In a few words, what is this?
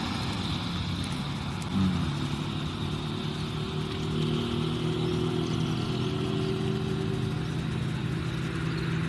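engine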